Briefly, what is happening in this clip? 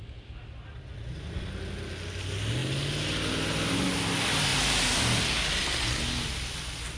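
Full-size SUV powering through a deep mud hole, its engine revving up and down over the slosh and spray of mud and water.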